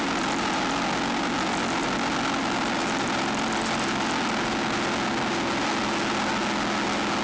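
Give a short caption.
1960 AJS 650 motorcycle's parallel-twin engine running at a steady, unchanging pitch.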